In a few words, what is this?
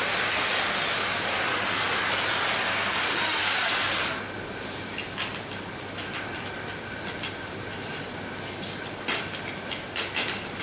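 model train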